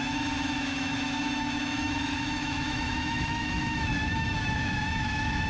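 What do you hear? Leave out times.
FPV quadcopter's brushless motors and propellers whining steadily, heard from the camera on board the drone, the pitch rising and dipping slightly a few times as the throttle changes, over a rush of low noise.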